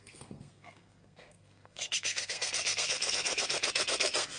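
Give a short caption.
Puppies scuffling right against the microphone.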